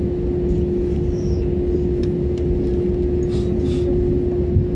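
Steady cabin rumble of an airliner's jet engines heard from inside the passenger cabin, with a steady hum over it, while the plane is still on the ground before takeoff. A single small knock near the end.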